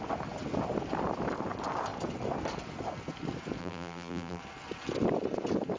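Rear-mounted rototiller on an all-electric tractor churning soil: a rough, uneven noise that grows louder about four and a half seconds in.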